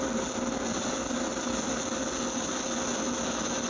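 Stick (MMA) welding arc burning steadily as a 2.5 mm 7018 basic-coated electrode lays the second pass on a vertical-up (PF) joint: an even, unbroken hiss.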